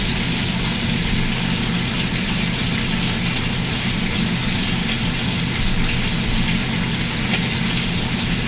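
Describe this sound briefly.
Bacon sizzling in a stainless steel frying pan: a steady crackling hiss.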